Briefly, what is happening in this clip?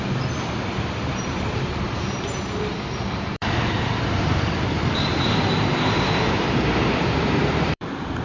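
Road traffic: buses and trucks passing close by, engines rumbling with tyre and road noise.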